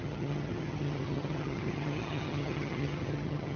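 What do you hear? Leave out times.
Street traffic, mostly small motorcycles passing, as a steady unbroken rumble of engines and tyre noise.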